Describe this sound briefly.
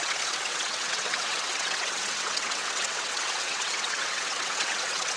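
Shallow creek running and trickling over rocks and ice, a steady rushing with no let-up.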